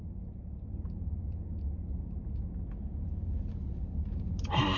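Steady low rumble of a car's idling engine heard from inside the cabin, with faint small clicks. About four and a half seconds in comes a brief loud vocal sound.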